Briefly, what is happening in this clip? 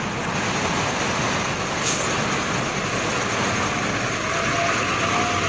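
Steady rumble of a coach bus's engine and surrounding traffic as buses pull out of a terminal.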